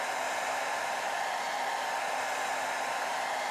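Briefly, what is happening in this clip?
Hot-air blower running steadily on a phone's screen, heating it to soften the adhesive before the screen is removed.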